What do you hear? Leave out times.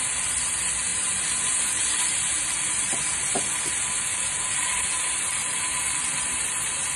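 Marinated pork chops sizzling steadily on an indoor grill pan, with a couple of faint clicks.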